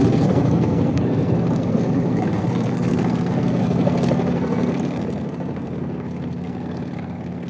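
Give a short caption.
Helicopter engine and rotor running steadily at high level.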